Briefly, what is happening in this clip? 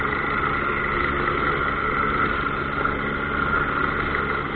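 Steady drone of an idling engine, running evenly with a few constant hum tones.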